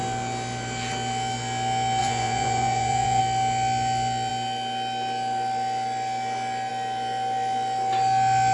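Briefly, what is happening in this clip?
A steady high-pitched machine whine over a low hum, from running shop equipment.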